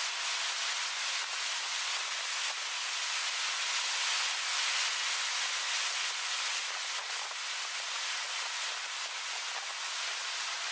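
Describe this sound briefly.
Steady rushing hiss of a motorboat under way: water churning in the wake and wind going past, with a faint steady hum underneath.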